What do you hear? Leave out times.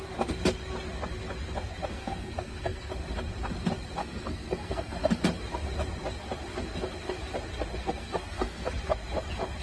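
Metre-gauge narrow-gauge train rolling along at speed: a steady rumble of wheels on rails, with scattered sharp clicks over rail joints.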